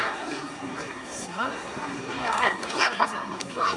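Indistinct chatter of several people talking, with a few light clicks near the end.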